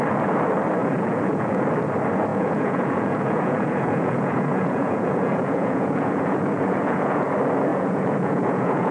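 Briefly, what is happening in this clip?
Steady, dense drone of multi-engine bomber aircraft, dull and lacking highs as on an old film soundtrack, holding an even level throughout.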